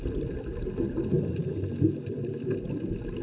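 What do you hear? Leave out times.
Underwater ambience through a camera in a waterproof housing: a steady, muffled low water rush with faint clicks and crackles scattered throughout.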